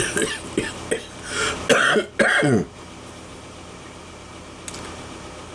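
A man coughing and clearing his throat: a quick run of short coughs, then a few louder ones ending about three seconds in, followed by quiet room tone.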